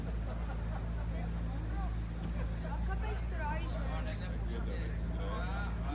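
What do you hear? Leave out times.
McLaren sports car's twin-turbo V8 idling steadily, with people's voices chattering around it.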